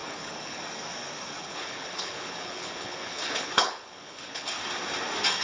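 Steady hiss, then scattered metal clinks and knocks from a homemade steel leg press in use: the loaded sled, weight plates and hanging chains shifting. A short, louder sound with a wavering pitch comes near the end.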